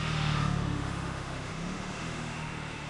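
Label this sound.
vehicle engine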